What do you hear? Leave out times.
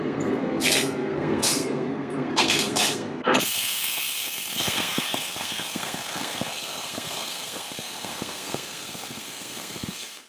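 MIG welder laying a weld on a steel bracket.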